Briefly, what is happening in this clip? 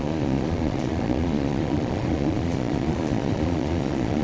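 Airbus A320 cabin noise during descent, heard from inside the passenger cabin: a steady, even rumble of engines and rushing air, heaviest in the low range.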